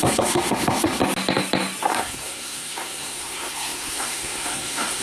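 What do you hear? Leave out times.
A hammer knocks wooden dowels into drilled holes in a timber block.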